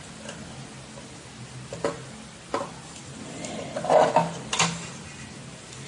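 Metal tweezers and a soldering iron handling a small circuit board: a handful of light clicks and taps, the loudest a little after the middle, over a faint steady hum.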